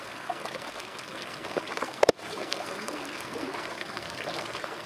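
Steady rushing of flowing river water, with a single sharp click about halfway through.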